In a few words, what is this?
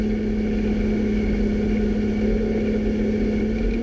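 motorboat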